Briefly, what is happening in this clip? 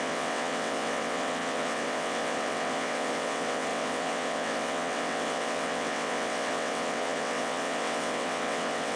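Fire apparatus engine running steadily at a constant speed: a loud, unchanging mechanical drone with a steady low hum.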